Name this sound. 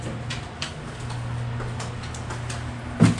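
door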